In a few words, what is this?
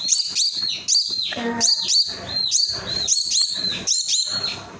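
myna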